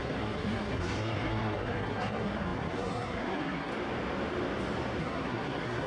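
Steady low mechanical rumble and hum, with faint steady tones above it and no clear start or stop.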